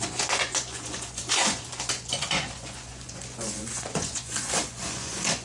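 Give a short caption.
Cardboard shipping boxes torn open by hand: several sharp rips.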